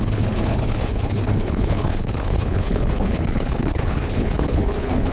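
Modified turbo diesel engine of a long-tail racing boat running flat out at speed: a loud, steady engine drone with a deep low note.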